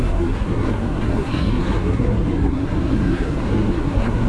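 Motorcycle riding on the road: steady engine and wind noise, with wind rushing over the microphone.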